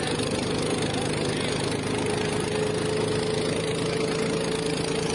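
Farm tractor's diesel engine running steadily under load, a constant drone, with its wheels churning and splashing through floodwater.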